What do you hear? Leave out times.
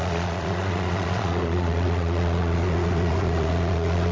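Inside a JR Shikoku 1000 series diesel railcar under way: a steady low engine drone with running noise from the rails.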